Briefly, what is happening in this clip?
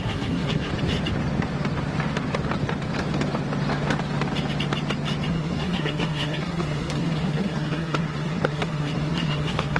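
Engine of a miniature railway locomotive running steadily with a constant low hum as it hauls a ride-on train.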